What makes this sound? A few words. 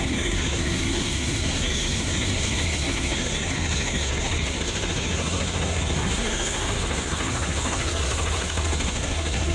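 engine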